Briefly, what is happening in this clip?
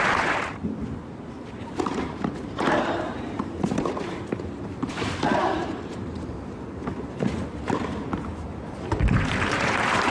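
Tennis rallies on clay: sharp racket strikes and ball bounces in two runs. After each run comes a burst of crowd applause.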